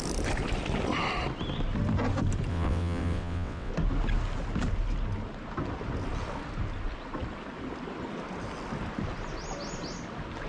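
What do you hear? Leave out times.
Steady wind and water noise around a fishing kayak.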